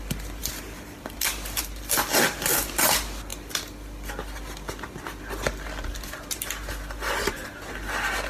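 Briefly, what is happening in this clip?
Cardboard box of cornflour being torn open by hand: tearing and crinkling of card and paper in several bursts.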